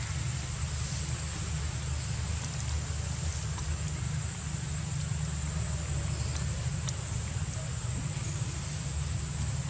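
Steady outdoor background noise: a low rumble under an even hiss, with a constant high-pitched whine and a few faint clicks.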